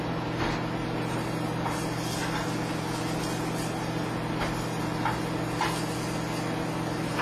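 Steady hum of a microwave oven running, with faint frying from the pan. A few light clicks of a spatula against the frying pan come in the second half as the veggie patties are turned.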